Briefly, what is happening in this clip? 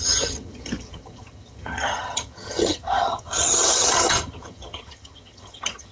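Close-miked eating sounds: chewing and mouth noises from two people eating noodles and sausages, with irregular noisy bursts of slurping.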